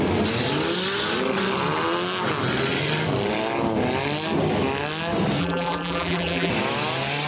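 Pack of dirt-track pure stock and four-cylinder race cars circling the oval, running in the wet track after a rain delay. Many engines overlap, their notes rising and falling as the cars pass one after another.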